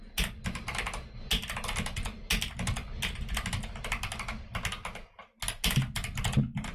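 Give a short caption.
Fast typing on a custom mechanical keyboard, a YMDK Wings in Arisu layout with Akko Jelly Black linear switches and Akko Neon keycaps: a rapid, continuous stream of keystroke clacks, broken by a few brief pauses.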